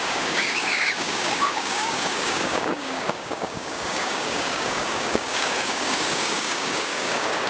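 Waves of a rough sea breaking and washing through the shallows, with wind buffeting the microphone.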